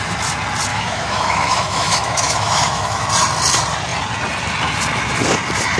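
Stick (arc) welding on steel: the arc crackling and hissing steadily, with many short sharp clicks scattered through.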